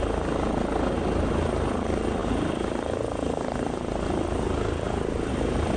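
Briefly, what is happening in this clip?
Several Airbus EC135 and H145 police helicopters hovering and landing close by, one EC135 setting down on its skids: a loud, steady mass of rotor and turbine noise with a fast low rotor beat and a thin high whine above it.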